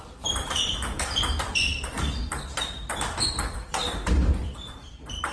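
Table tennis rally: a celluloid ball clicking off the bats and the table in quick, irregular succession, with more ball clicks from neighbouring tables in a large hall. A single heavy thump about four seconds in is the loudest sound.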